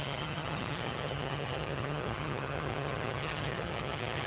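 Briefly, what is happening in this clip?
Boeing 767-375ER twin-jet engines during a close-up landing.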